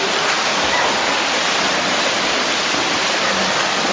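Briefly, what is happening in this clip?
Swimmers splashing as they race freestyle along the pool, a steady wash of churning water. A brief high start signal sounds right at the outset.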